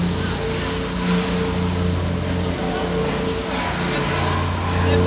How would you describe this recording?
a worker using a machine during a street renovation, the sound work in resonnance with this wide street.